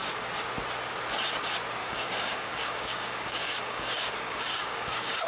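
Large felt-tip marker writing on paper: faint, short strokes of the tip on the page, several spread through.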